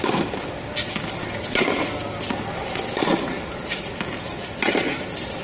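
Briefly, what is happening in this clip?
Tennis rally.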